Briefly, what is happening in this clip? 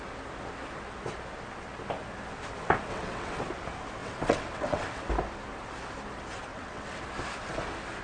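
A person moving about and handling gear: scattered light knocks and clicks, some of them footsteps, over steady room tone.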